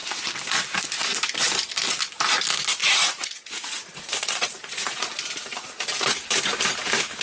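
Clear plastic stretch wrap and packing tape crinkling and crackling irregularly as hands pull and pick at a heavily wrapped cardboard box, with a brief lull about three seconds in.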